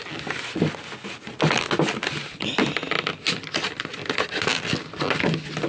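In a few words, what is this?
plastic packaging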